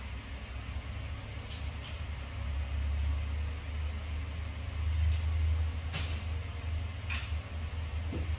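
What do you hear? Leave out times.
Helicopter running on the pad with its main rotor turning: a steady low pulsing rotor and engine sound.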